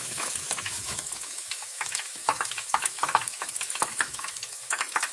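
Battered oysters frying in hot oil in a pan: a steady high sizzle with many sharp popping crackles.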